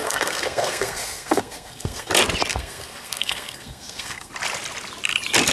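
Scattered knocks and clicks from an angler moving about a fishing boat while fighting a hooked bass, with a cluster of knocks near the end.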